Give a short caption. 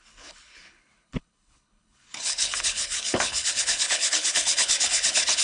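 A few metal clinks.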